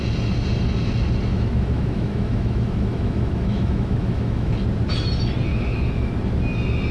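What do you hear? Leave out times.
Film soundtrack playing through lecture-hall speakers.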